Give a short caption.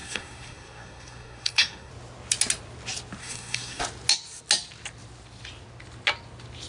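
Click-type torque wrench tightening the five lug bolts of a VW Golf R front wheel.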